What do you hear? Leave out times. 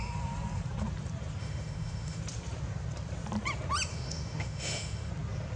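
Young long-tailed macaques squealing.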